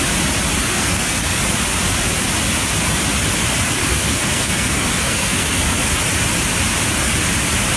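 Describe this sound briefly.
Water pouring over a concrete dam's spillway gates and crashing into the river below: a loud, steady rush.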